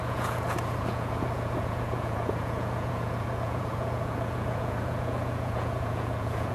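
Steady low mechanical hum with a faint steady whine above it and a few faint ticks.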